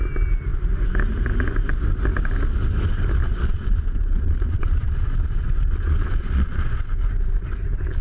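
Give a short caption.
Steady rumble of linked inflatable snow tubes sliding over groomed snow, with wind buffeting the tube-mounted microphone.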